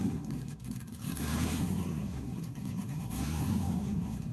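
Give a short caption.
Box-body Chevrolet Caprice engine running, loud.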